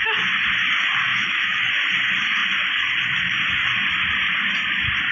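A steady, even hiss with no rhythm or change. A brief vocal sound comes about a third of a second in.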